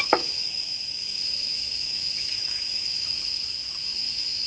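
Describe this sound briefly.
Summer night insect chorus.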